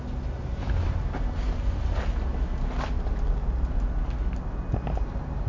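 Footsteps crunching on sand and rubble underfoot, a few separate steps, over a steady low rumble.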